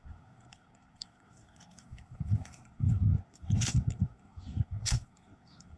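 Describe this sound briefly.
A 3x3 Rubik's cube being turned by hand during a speed solve: irregular sharp plastic clicks as the layers are twisted, with dull low thumps now and then from handling.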